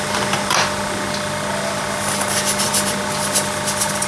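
A metal teaspoon scooping salt from a plastic bag and tipping it into a plastic bowl of flour: a single sharp click about a second in, then faint light scraping and rustling.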